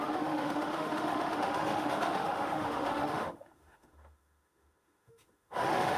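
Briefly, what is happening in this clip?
Bernina sewing machine stitching pieced quilt patches together.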